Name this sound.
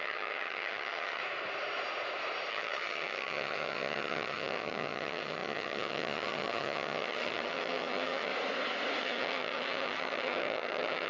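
jet engine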